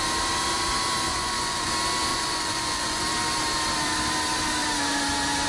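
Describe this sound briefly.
FPV quadcopter's electric motors and propellers whining at a steady pitch as it flies.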